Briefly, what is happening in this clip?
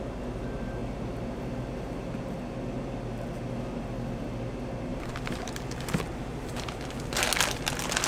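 Plastic piping bag of whipped cream crinkling in two spells as it is handled and squeezed, over a steady low background hum.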